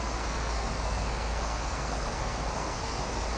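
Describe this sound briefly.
Loud, steady rush of wind over a camera mounted outside a Maule M5-180C light aircraft in flight.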